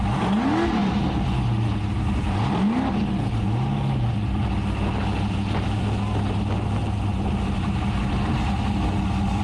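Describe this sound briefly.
A burnout car's carburetted engine heard up close from on board.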